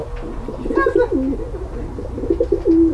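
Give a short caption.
Domestic pigeons cooing over and over, one short coo after another.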